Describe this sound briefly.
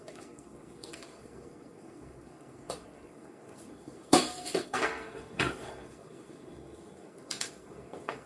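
Tamarind fish curry bubbling at a boil in a steel kadai as whole sardines are slipped in, with faint drips and ticks.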